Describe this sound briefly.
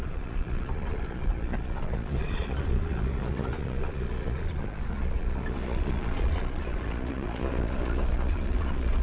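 Engine and road noise inside a moving vehicle's cab.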